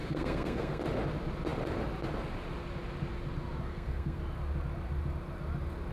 內湖區湖濱里, Taipei City - Festivals
Traditional Festivals, The sound of firecrackers, Traffic Sound
Please turn up the volume a little. Binaural recordings, Sony PCM D100+ Soundman OKM II
Taipei City, Taiwan, 12 April 2014